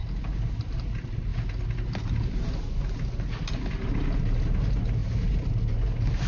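A car driving slowly along a rough dirt track, its engine and tyres giving a low, uneven rumble. A few sharp clicks come through, one near the middle and another near the end.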